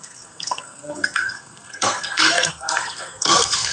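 A ladle stirring thick beef rendang sauce in a rice cooker's inner pot: irregular wet squelches and scrapes, with one louder stroke near the end.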